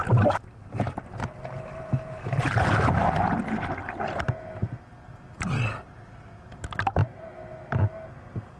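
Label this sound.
water splashing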